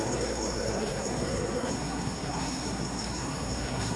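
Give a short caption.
Steady high-pitched insect chorus.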